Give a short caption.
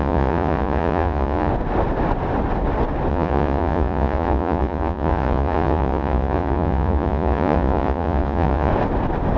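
Steady road and wind noise of a vehicle driving along a highway at speed, an even rush with no distinct events.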